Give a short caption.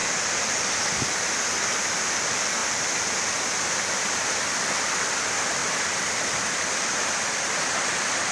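Waterfall pouring into a rocky plunge pool, with the stream running over stones below: a steady, unbroken rush of falling water.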